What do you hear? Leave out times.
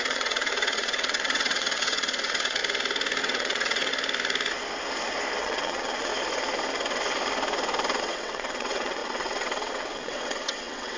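AS350 Écureuil single-engine turbine helicopter running, a steady loud engine and rotor sound.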